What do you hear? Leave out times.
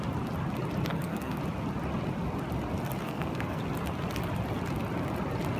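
Steady rain falling on water and wet sand, with many separate drop ticks over a steady low rush.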